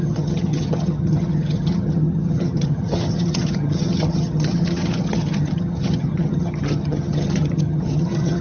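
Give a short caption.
Nylon tent fabric rustling and crinkling under hands pressing and smoothing a stove jack patch down onto silicone, over a steady low hum.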